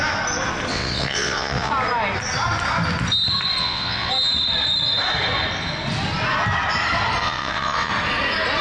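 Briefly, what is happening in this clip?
A basketball bouncing on a hardwood gym floor during play, with indistinct voices of players and spectators carrying in the large hall.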